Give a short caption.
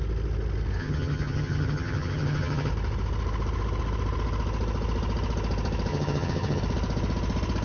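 John Deere riding lawn mower's small engine running steadily as the mower is driven.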